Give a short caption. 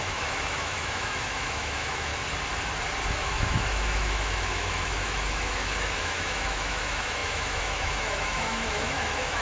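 Handheld hair dryer blowing steadily while a customer's hair is dried, a constant airy hiss.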